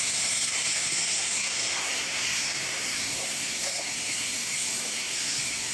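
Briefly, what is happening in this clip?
High-pressure spray wand at a self-serve car wash, its water jet hissing steadily against a car's body panels and wheel.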